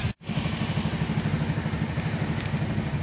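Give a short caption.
Steady low rumble of an express train running, heard inside a passenger coach.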